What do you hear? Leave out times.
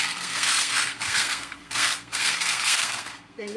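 Loose plastic Lego bricks clattering and clicking in quick irregular runs as hands rummage through a pile of pieces, over a steady low hum.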